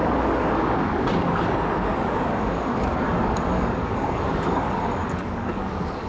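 Steady background rumble of distant traffic, with a faint low hum and a light click about one and a half seconds in.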